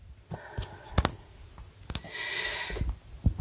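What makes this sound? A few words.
clicks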